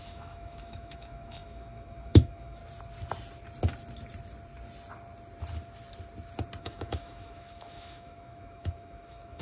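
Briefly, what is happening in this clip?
Plastic Lego bricks being handled and pressed together.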